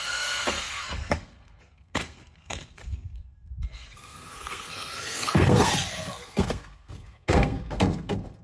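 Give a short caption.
Traxxas 4x4 VXL RC trucks with brushless motors.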